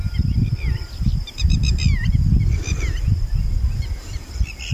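Wind buffeting the microphone in gusts, with birds calling over it in short, repeated chirps, a quick cluster about one and a half seconds in and more near the end. A thin steady high tone runs underneath.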